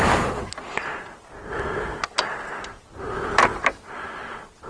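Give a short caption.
Light metal clicks and scrapes of a screwdriver loosening the two screws on a Ural motorcycle's ignition breaker-point plate, with heavy breathing in between. The screws are freed so the ignition timing can be set later.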